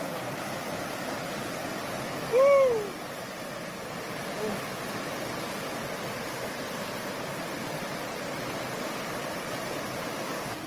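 Shallow river rushing steadily over rocky rapids. About two and a half seconds in, a single short call, loud over the water, rises and falls in pitch.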